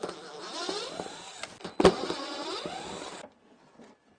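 Cordless drill spinning screws out of a plastic underbody shield, its motor whirring up and down in pitch with a sharp click about two seconds in. It stops abruptly about three and a half seconds in, leaving a few faint ticks.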